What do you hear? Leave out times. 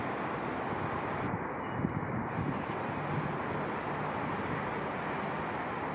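Steady road traffic noise from cars driving along a city avenue, with no siren sounding.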